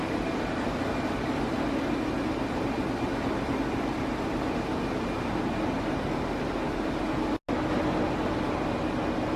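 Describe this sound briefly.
Steady machinery din of a ship's engine room.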